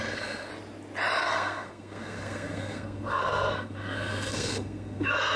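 A woman gasping and breathing hard through the burn of very spicy ramen: three short, noisy breaths about two seconds apart, over a low steady hum.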